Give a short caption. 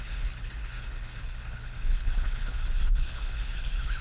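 Wind buffeting an action camera's microphone.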